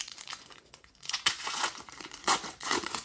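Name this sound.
foil wrapper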